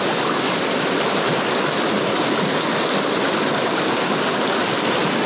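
Shallow mountain stream rushing over rocks and through riffles: a steady wash of running water.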